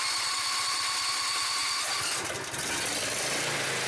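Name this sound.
mower engine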